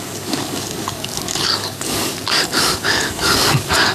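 Wire balloon whisk beating dry flour and cocoa powder in a glass bowl: soft, scratchy, rhythmic strokes, faint at first and louder from about halfway, at roughly two to three strokes a second.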